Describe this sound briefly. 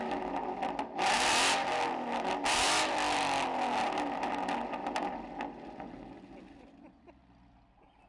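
2015 Ford Mustang GT's 5.0 Coyote V8 through a freshly installed Corsa Xtreme cat-back exhaust, cold after its first start. It idles.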